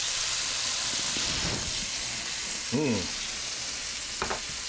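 Filet mignon steaks and mushrooms sizzling steadily on a hot cast iron grill plate over an induction cooktop.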